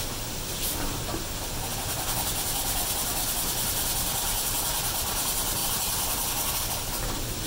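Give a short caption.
Graphite pencil shading on drawing paper: faint, continuous scratching of short strokes, swelling and easing in stretches.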